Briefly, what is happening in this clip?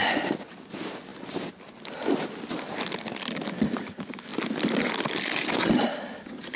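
Snow crunching underfoot and a plastic ice-fishing box being handled.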